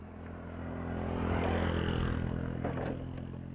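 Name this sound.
vehicle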